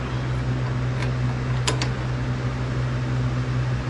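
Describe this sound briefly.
Steady low hum of a running motor, with a few light, sharp clicks from a torque wrench and socket working on the engine's cylinder-head bolts.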